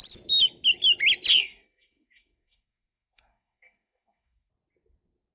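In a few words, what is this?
magpie-robin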